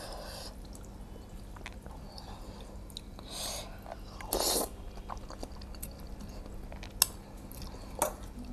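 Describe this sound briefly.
Close-miked eating sounds of soupy masala Maggi noodles: wet slurps and chewing, with sharp clicks of a metal fork against a glass bowl. Several louder slurps come at intervals.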